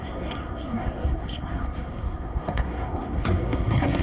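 Phone handling noise: a faint low rumble with a few sharp clicks and knocks about three seconds in, the loudest near three and a half seconds, as the phone and a plush toy are moved on a windowsill.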